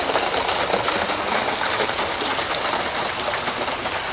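Steady outdoor background noise: an even hiss with no single clear source standing out.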